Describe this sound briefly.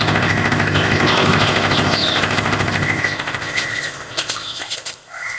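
Birds calling outdoors, with repeated duck-like calls and a few quick high chirps.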